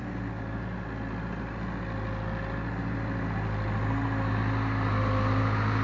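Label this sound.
backhoe engine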